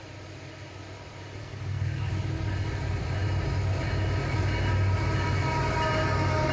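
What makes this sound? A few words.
locomotive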